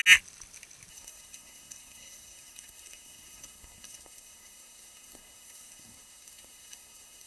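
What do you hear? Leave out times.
Underwater sound through a diving camera: a faint, constant crackle of tiny clicks.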